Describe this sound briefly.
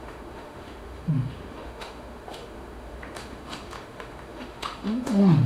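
A man chewing a mouthful of food, with small wet clicks and smacks of the mouth.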